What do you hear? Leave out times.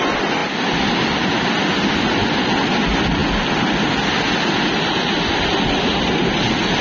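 Sea surf washing over rocks, a continuous rush of breaking, foaming water. Wind rumbles on the microphone throughout.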